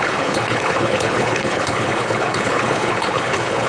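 Sharp taps of a hammer striking rock, about one every two-thirds of a second, over a steady rushing noise like running water.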